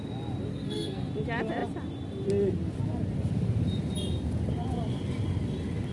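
Street ambience: a steady traffic rumble with scattered voices of passers-by.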